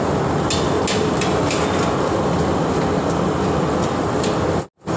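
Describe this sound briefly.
Poori deep-frying in a kadai of hot oil: steady sizzling.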